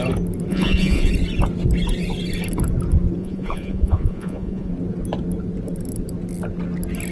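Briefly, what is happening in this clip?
Gusty low rumble of wind and water on an open boat deck, over a steady low hum, with scattered light clicks and knocks.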